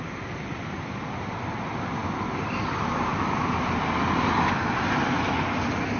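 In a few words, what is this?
ambient noise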